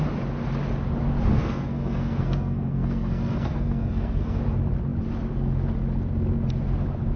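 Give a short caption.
Sea-Doo FishPro Sport 170 personal watercraft's Rotax three-cylinder engine running at trolling pace.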